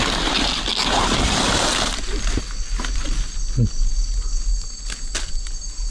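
Leaves and brush rustling for about two seconds as the undergrowth is pushed aside. Then steady high chirring of crickets and other night insects, with a few light clicks.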